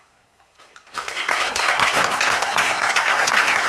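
An audience breaks into applause about a second in, many hands clapping, after a brief near silence.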